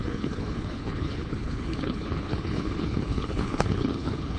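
Steady wash of heavy rain on a city street, mixed with a low rumble of traffic and wind on the microphone; a single short click near the end.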